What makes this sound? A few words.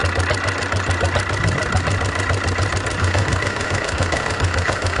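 stationary engine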